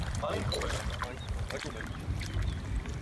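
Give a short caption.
Steady low wind rumble on the microphone over open water.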